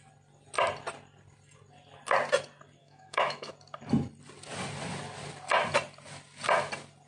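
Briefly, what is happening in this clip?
Knife chopping morning glory (water spinach) on a cutting board.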